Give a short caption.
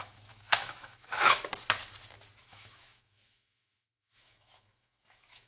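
Sheets of coloured paper rustling and crackling as they are folded into accordion pleats for a paper fan, with sharp crisp snaps as each crease is pressed down. The sounds come in irregular bursts.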